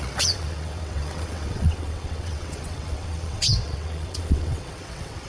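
Small birds chirping: two sharp, high, falling chirps, one about half a second in and one about three and a half seconds in, over a steady low rumble with a couple of soft thumps.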